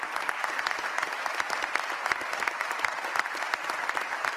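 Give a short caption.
Applause from a large roomful of people clapping steadily, with sharp single claps standing out from the dense patter.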